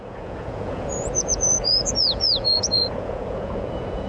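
Bird chirping: a quick run of short, high whistled notes, several sliding downward, starting about a second in and lasting about two seconds. Beneath it a steady background hiss fades in at the start.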